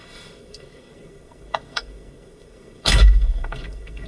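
Two faint clicks, then a sudden loud clunk about three seconds in: the spring-loaded airbag module of a Hyundai N steering wheel popping loose as an allen wrench presses the release pin in the wheel's pinhole.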